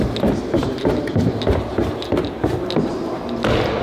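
Footsteps in sneakers going down hard stair treads: a quick, uneven run of taps, several a second, ending in a firmer step onto the concrete floor near the end.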